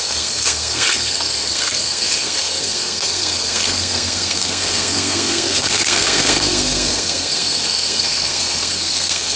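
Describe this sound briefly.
Insects chirring steadily in a maize field, with scattered sharp snaps and rustles of corn leaves and husks as ears of corn are broken off the stalks by hand.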